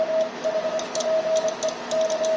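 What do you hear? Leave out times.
Morse code on an HF amateur radio transceiver in CW mode on the 17-metre band.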